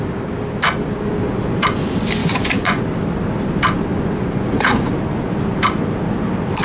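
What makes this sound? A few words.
clock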